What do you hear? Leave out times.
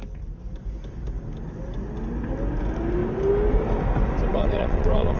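Dodge Circuit EV's electric drive accelerating from nearly a standstill, heard inside the cabin.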